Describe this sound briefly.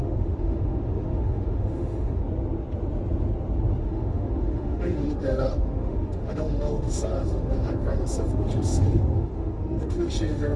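Steady low road and engine rumble inside a moving car's cabin.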